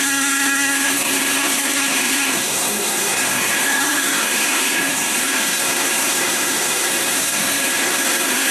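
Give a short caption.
OMNI CNC router spindle cutting wood as it engraves a relief, running steadily with a low hum and a high whine over a dense rush from the cutter and dust-extraction vacuum.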